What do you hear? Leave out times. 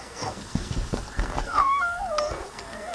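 Baby vocalising.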